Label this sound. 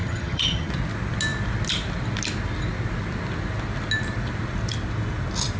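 chopsticks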